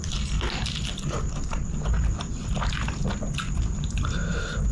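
Close-miked chewing of a handful of rice and chicken curry: irregular wet smacks and sharp clicks of the mouth, the loudest about half a second in.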